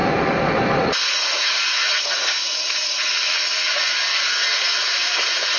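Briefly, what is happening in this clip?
Metal lathe running with its chuck spinning.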